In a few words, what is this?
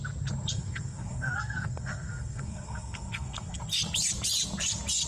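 animal call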